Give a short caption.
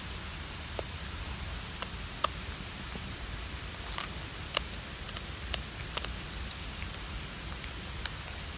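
Calico cat chewing a whole river fish: irregular sharp crunches, some single, some in quick clusters, as its teeth work through the fish, over a faint low rumble.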